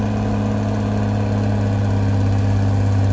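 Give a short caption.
Caterpillar D6R XL bulldozer's diesel engine working, its pitch rising and falling repeatedly under changing load.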